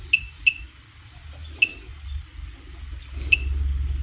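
Short high key beeps from a KONNWEI KW870 battery tester as its buttons are pressed to scroll menus: about seven single beeps at uneven intervals, three in quick succession near the end. A low hum runs underneath and grows louder partway through.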